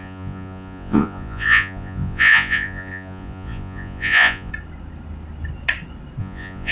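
Handle being fitted onto a Shimano Saragosa SW14000XG spinning reel: a handful of small, irregular clicks and scrapes of metal parts being handled.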